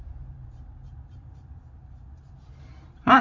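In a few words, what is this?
shaving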